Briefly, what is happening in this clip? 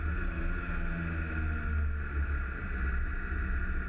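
BMW K1300S motorcycle's inline-four engine running, heard from a fairing-mounted camera with low wind rumble and a steady high whine.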